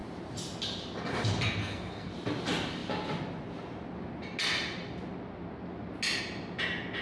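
Irregular knocks and scraping clatters of hard parts being handled, about six spread over several seconds, the loudest about four and a half seconds in.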